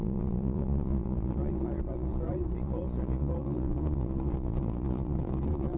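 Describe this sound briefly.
Lamborghini Gallardo's V10 engine under hard acceleration on a race track, heard from inside the cabin.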